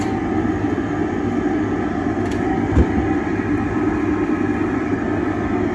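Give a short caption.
Dental lab bench dust extractor running with a steady drone of several fixed tones.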